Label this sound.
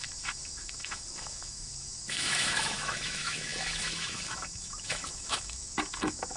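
water splash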